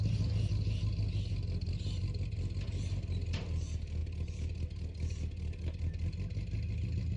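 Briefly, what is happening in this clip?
Ford XB Falcon ute's engine running with a steady low rumble as the car is moved slowly.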